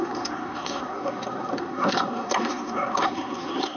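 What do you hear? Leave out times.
Small birds chirping throughout, over light clinks, rattles and knocks from gear being carried and handled.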